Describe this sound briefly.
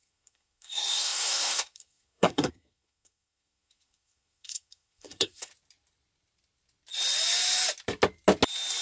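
Cordless drill-driver driving small screws while the rear axle of a WPL B-36 RC truck is put back together. The motor runs in five bursts, each spinning up in pitch.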